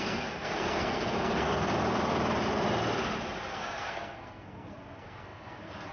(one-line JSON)
{"title": "Extraodinarily loud building site, Queen Victoria St, London, UK - Extraordinarily loud building site amplified by the narrow passage", "date": "2022-05-17 17:08:00", "description": "The narrow passageway between the site and the City of London School amplifies the drilling and demolition sounds to even higher levels.", "latitude": "51.51", "longitude": "-0.10", "altitude": "17", "timezone": "Europe/London"}